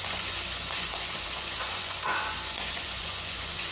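Chicken livers frying in hot oil in a nonstick pan: a steady sizzle with scattered crackles, and a louder hiss about two seconds in as more livers go into the pan.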